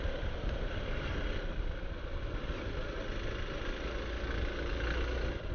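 Single-cylinder dual-sport motorcycle running steadily while being ridden along a dirt track, its low engine hum under wind and tyre noise.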